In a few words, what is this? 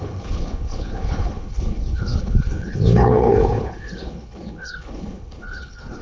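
cow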